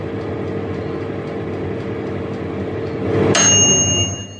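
Halogen convection countertop oven's fan running with a steady hum. About three and a half seconds in, a single sharp metallic ding rings on for about a second, and the hum then fades away.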